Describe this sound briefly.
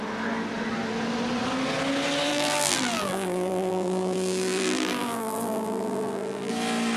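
Several racing cars' engines running hard as they drive past around the circuit, the pitch rising and falling as they accelerate and shift gear.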